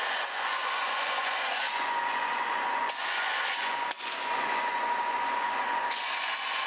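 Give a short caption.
Power saw cutting through a stainless steel exhaust tube bend held in a jig, a steady loud grinding hiss with a held ringing tone.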